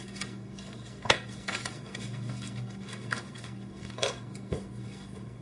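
Paper banknotes and cash envelopes being handled: a few short crinkles and sharp taps, the loudest about a second in, with more around four seconds in and near the end.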